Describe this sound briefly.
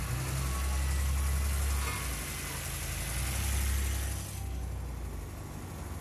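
2011 Hyundai Accent's four-cylinder petrol engine catching and settling to a steady idle.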